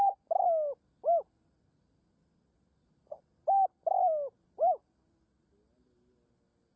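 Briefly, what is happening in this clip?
Spotted dove cooing.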